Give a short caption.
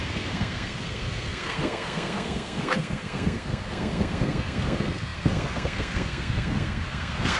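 Small surf breaking and washing up a sandy beach in rolling surges, with wind buffeting the microphone.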